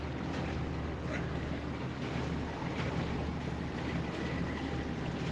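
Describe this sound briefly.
A boat's engine running steadily at speed, a low hum under the rush of water along the hull, with wind buffeting the microphone.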